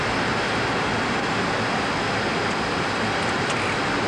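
Steady rushing cockpit noise of airflow and engines on a Boeing 747-200's flight deck on final approach.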